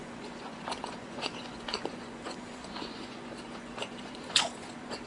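A person chewing food with the mouth closed, close to the microphone: faint soft wet smacks and small clicks, with one sharper click about four seconds in.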